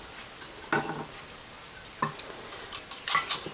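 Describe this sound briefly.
Scattered light clinks and knocks of a kitchen utensil against a pan of sugar syrup.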